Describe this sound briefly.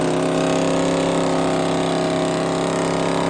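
Mud bog truck's engine held at steady high revs, one loud even drone.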